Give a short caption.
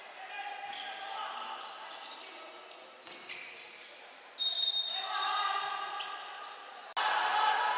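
Live indoor basketball game: the ball bouncing on the court with sharp knocks, and players and spectators calling out indistinctly, echoing in a large gym hall.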